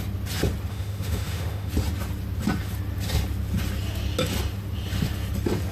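Wooden spoon stirring a stiff, crumbly apple cake batter in a ceramic mixing bowl, with quiet scraping and irregular soft knocks of the spoon against the bowl about once a second.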